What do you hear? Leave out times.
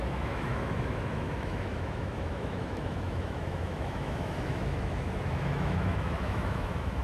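Road traffic, a steady rumble of cars passing on the road below, that swells now and then as vehicles go by, while a tram runs along the street track.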